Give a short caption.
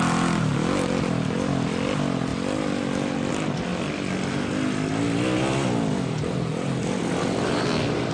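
Cubcross motorcycles racing, their small engines revving up and down with pitch glides as they take the dirt circuit.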